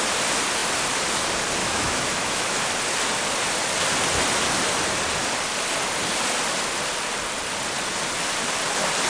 Leamington, ON, Canada - Point Pelee
Recorded at the southernmost tip of mainland Canada. Because of currents in the area, waves approach from both sides, though moreso from the west (right).
Zoom H6 w/ MS stereo mic head.
Ontario, Canada, 21 May 2022, ~14:00